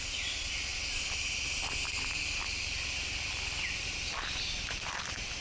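Steady high-pitched drone of insects, with irregular crunching footsteps through dry leaf litter.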